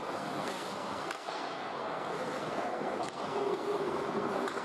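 Ice hockey play in an echoing rink: skates scraping the ice under a steady wash of sound, a few sharp clacks of stick on puck, and short calls from a voice in the second half.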